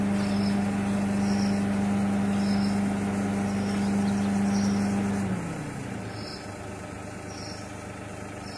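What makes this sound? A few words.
motor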